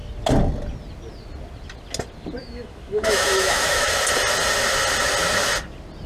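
A loud knock, a light click, then compressed air hissing steadily from a truck's air system for about two and a half seconds before cutting off sharply.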